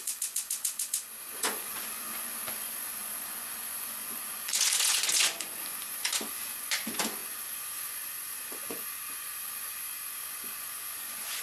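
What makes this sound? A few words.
stove igniter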